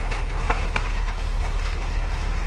An hopper dredger cleans the Seine bed every day. One of this boat, called the Jean Ango, is berthed here like on the left on the aerial view. This hopper dredger is pushing the collected stones in an abandoned quarry, using two big metal tubes. Pushing the stones makes enormous noises and a very staggering nuisance for the neighbours. The recording contains in first the end of a cuve and at the middle of the time, a new tank. It was hard to stay here as the sound level was high. The boat volume is 5000 m³. It makes this nuisance during a very long time and also by night.